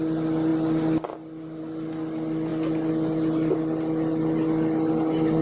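A steady mechanical hum of fixed pitch with a faint hiss of noise over it. The noise drops away about a second in while the hum carries on.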